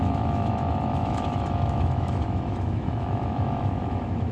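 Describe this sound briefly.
Caterpillar C13 diesel engine of a 2007 MCI D4500CL coach running under way, heard from on board.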